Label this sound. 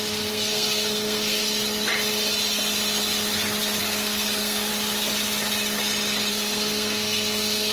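wood lathe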